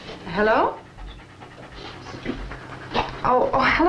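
A dog panting, with a brief woman's voice on the telephone about half a second in and again near the end, over a faint steady hum.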